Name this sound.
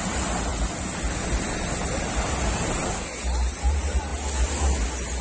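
wind and waves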